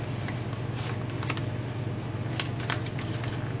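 A sheet of paper being folded and creased by hand, with a few faint crinkles and rustles, over a steady low background hum.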